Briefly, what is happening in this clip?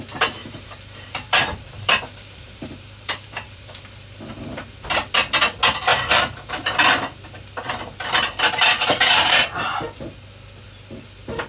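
Metal utensil clinking and scraping against a pan while fried rice is stir-fried.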